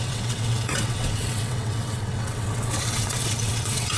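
Egg sizzling gently in an oiled rectangular tamagoyaki pan as the omelette is rolled over with a metal turner, with one sharp click of the turner against the pan about half a second in and a few lighter taps near the end. A steady low hum runs underneath.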